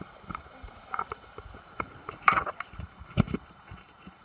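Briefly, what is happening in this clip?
Muffled underwater rushing and bubbling picked up by a camera held under water.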